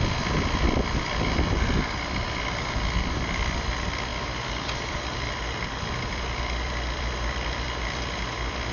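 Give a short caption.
Refrigeration vacuum pump running steadily, a constant motor hum, while it pulls the new air-conditioning system's lines and coil down to a deep vacuum of a few hundred microns.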